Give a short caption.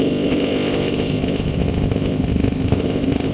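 Dirt bike engines running steadily on a trail ride, the filming rider's own bike closest.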